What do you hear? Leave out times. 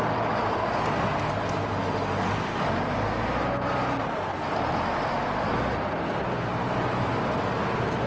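Road-construction machine's diesel engine running steadily.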